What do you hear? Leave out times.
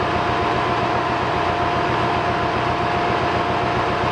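Loud, steady drone of running diesel engines and machinery in an engine room, with two steady whining tones over it.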